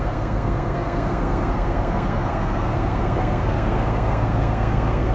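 Semi truck cab interior: steady engine rumble and road noise while the truck drives on a wet highway.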